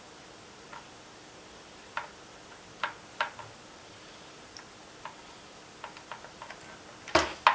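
Sparse, faint clicks of a screwdriver turning the screw of an RC car's plastic battery cover to close it, with a few louder clicks and knocks about seven seconds in as the car is moved.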